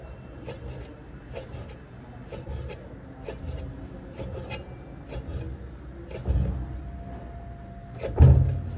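A Chinese cleaver slicing pork stomach into strips on a thick plastic cutting board. Each cut ends in a short tap of the blade on the board, about two a second, and a heavier thump comes near the end.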